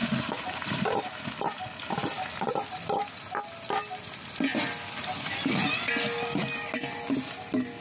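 A slotted metal spoon scraping and knocking against a metal kadai in irregular strokes, stirring diced boiled potatoes into hot tempered oil, which sizzles.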